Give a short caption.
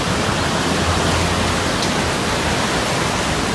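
Steady rushing noise of fast-flowing river water.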